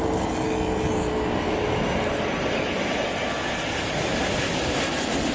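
Boeing 787 Dreamliner's Rolls-Royce Trent 1000 jet engines on final approach to land, a loud, steady roar of jet noise as the airliner comes in low overhead.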